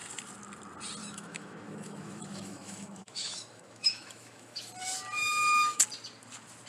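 Acorns rustling and clattering in a plastic crate as a hand scoops up a handful. About four and a half seconds in, a chain-link gate's metal fork latch and hinge give a short squeak, followed by a sharp metallic click.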